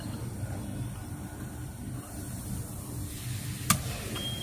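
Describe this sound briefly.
DIP switches on a beam smoke detector's circuit board flicked with a screwdriver tip.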